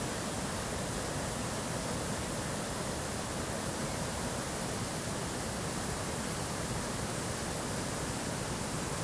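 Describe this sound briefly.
Steady rushing of a river's rapids and falls in flood, fast white water running high after heavy rains.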